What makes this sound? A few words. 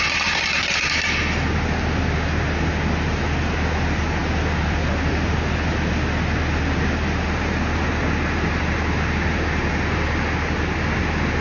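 rattle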